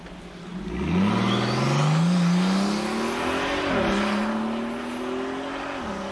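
Brabus-tuned Mercedes-AMG car accelerating hard: the engine note jumps about a second in and climbs steadily, drops with an upshift about four seconds in, climbs again, then falls to a steady note near the end.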